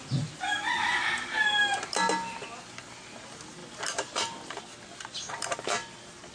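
A rooster crows once in the background about half a second in. Then a hand riveter works a pop rivet in galvanized steel sheet, giving sharp metallic clicks: a loud one about one and a half seconds in, two closer together past the middle, and another loud one near the end.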